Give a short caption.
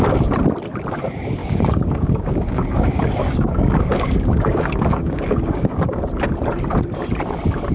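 Wind buffeting the microphone over water lapping and slapping against a small outrigger boat, in a dense, uneven wash of noise.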